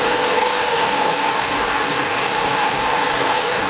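Water pouring from a pipe and splashing into a concrete pond as it fills, over the steady hum of an electric water pump.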